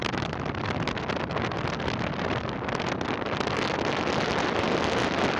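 Wind buffeting the microphone on the deck of a cargo ship under way, in uneven gusts, over a steady low drone from the ship.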